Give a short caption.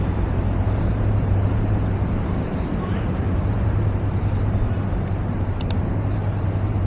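City street ambience: a steady low hum of vehicle engines and traffic.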